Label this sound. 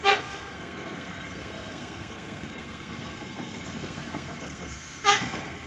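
metal clang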